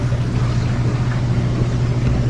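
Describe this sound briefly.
Saltwater aquarium systems running: a steady low hum with water trickling and splashing through the tank filtration.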